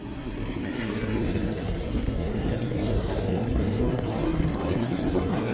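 Ocean surf rushing and breaking, swelling over the first second or two and then staying loud, with wind.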